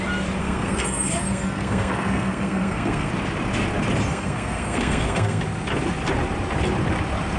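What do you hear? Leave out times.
Automated side-loader garbage truck at the curb, its diesel engine running steadily.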